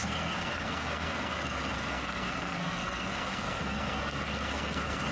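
Diesel engine of a small decorated cab-over truck running steadily as it drives slowly past, with a regular train of quick high-pitched beeps over it. A single short click comes just after the start.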